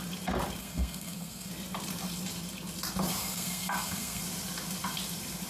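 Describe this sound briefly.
Beyond Burger patty and Beyond Sausage frying in a pan, a steady sizzle, with several sharp knocks of kitchenware at the counter.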